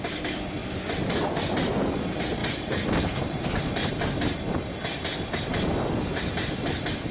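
Empty coal hopper wagons of a freight train rolling past close by over a railway bridge: a loud continuous rumble with irregular clickety-clack of wheels over the rail joints.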